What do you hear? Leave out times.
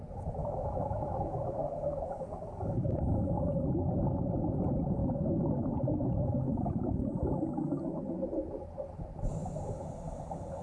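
Scuba breathing through a regulator, heard underwater. There are three long bubbling bursts of exhaled air, with shorter hissing inhalations between them, over a steady underwater hum.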